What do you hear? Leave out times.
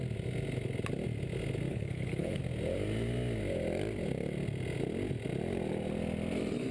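Dirt bike engine revving up and down over and over as the rider works the throttle over rough ground, with a few sharp knocks from the bike.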